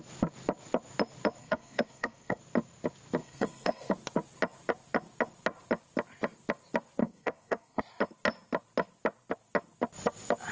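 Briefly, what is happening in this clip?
Pestle pounding red chilies and salt in a mortar.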